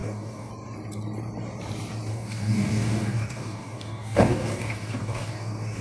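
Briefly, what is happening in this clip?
Jeep Grand Cherokee engine running at low speed while crawling over rocks.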